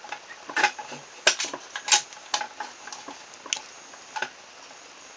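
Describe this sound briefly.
Light, irregular clicks and ticks from a homemade mousetrap car as its bicycle-spoke back axle is wound by hand in the metal DVD-drive case. Turning the axle winds fishing line onto it and draws back the mousetrap's spring arm.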